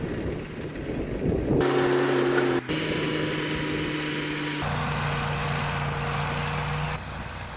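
A Ford farm tractor's engine runs steadily while pulling a peanut digger-inverter through the field. The sound jumps abruptly several times as the shots change.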